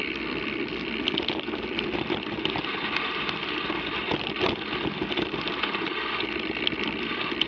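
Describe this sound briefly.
Mountain bike rolling over a rough dirt-and-gravel trail: a steady rush of wind and tyre rumble, broken by frequent clattering rattles and knocks from the bumpy ground.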